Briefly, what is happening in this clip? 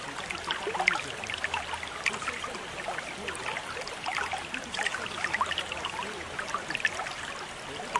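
Running water trickling and babbling steadily, a dense patter of small splashes with no break.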